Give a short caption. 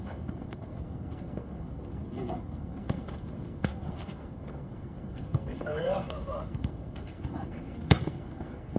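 A football being kicked on the pitch.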